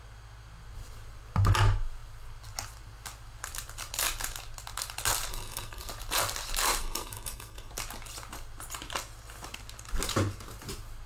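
Trading-card pack wrapper crinkling and tearing as gloved hands open it. A sharp knock comes just under two seconds in, and another near the end.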